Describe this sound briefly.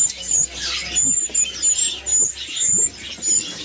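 Caged small songbirds chirping.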